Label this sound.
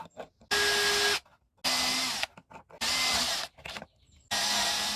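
drill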